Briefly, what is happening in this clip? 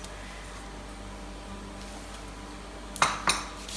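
Soft dough being kneaded by hand in a metal mixing bowl: scattered light knocks and pats against the bowl.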